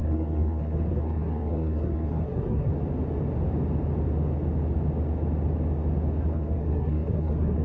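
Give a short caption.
Boeing 717-200 airliner in flight, heard from inside the cabin: a steady, loud low rumble of its rear-mounted Rolls-Royce BR715 turbofans and the airflow, unchanging throughout.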